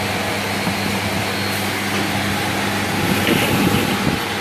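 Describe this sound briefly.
A 2014 Bajaj air cooler running after repair: its replaced fan motor and submersible water pump give a steady mains hum.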